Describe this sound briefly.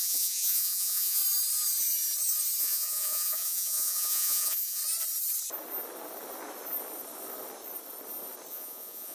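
Angle grinder with a thin cutting disc cutting into hardened spring steel, a steady high-pitched whine.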